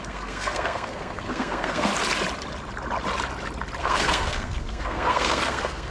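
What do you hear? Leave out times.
Wind buffeting the microphone over shallow river water.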